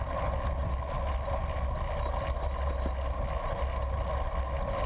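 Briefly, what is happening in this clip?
Steady rush of wind on the microphone with road noise from a recumbent trike ridden fast, near 30 mph, with a deep rumble underneath.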